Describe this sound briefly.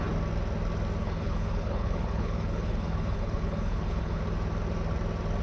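Engine-driven welder running at a steady pitch while stick welding is under way.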